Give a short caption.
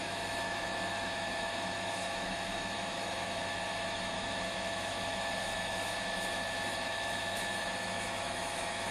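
Bakery spiral dough mixer running steadily, its motor and hook turning through dry flour.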